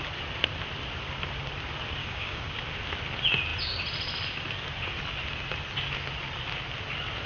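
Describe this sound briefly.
Wet woodland ambience: a steady hiss of rain with a low hum beneath.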